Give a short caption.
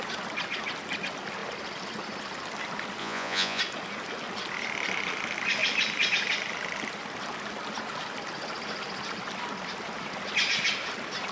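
Nature ambience.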